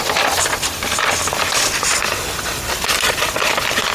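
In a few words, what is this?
paper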